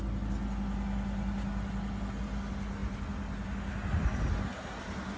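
Ford F-150's 5.0-litre V8 idling steadily, a low even hum with no revving.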